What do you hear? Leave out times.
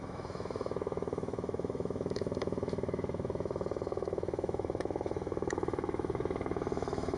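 Firefighting helicopter flying, a steady rapid rotor beat over engine drone.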